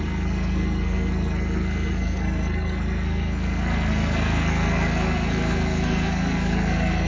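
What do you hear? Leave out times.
5 kVA petrol generator set running steadily.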